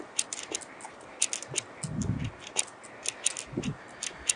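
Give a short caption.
Footsteps on a concrete sidewalk: a continual run of small gritty clicks and scuffs, with scattered dull low thumps.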